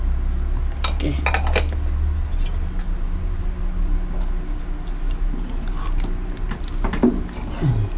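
Metal ladle clinking and scraping against an enamel cooking pot while a thick chicken stew is stirred: a cluster of sharp clinks about half a second in, and a few more near the end.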